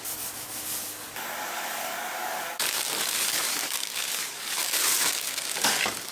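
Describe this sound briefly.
Food-factory working sounds in quick succession: clattering, scraping and rubbing.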